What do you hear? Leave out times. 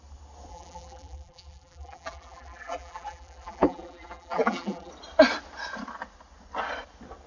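Irregular knocks, taps and scrapes on wood in a small room.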